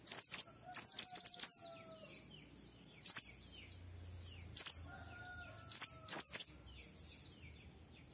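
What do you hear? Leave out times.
White-eye (pleci) singing in the 'ngalas' style: repeated short bursts of rapid, very high chirps, each burst a run of several quick notes.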